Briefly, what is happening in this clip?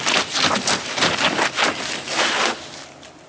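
Scrubbing pad with soapy water rubbing over the rusted, flaking steel roof around a car's rear window opening.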